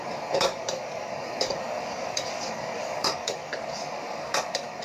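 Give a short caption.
Metal ladle knocking and scraping against a steel wok while beef stir-fries.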